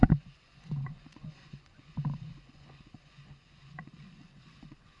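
Zipline gear being handled on a wooden launch deck: one sharp loud knock just after the start, then a few softer knocks and clunks about a second or so apart.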